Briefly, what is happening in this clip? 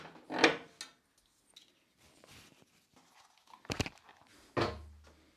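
Knocks and clacks as a multiplex plywood panel is handled on the saw table.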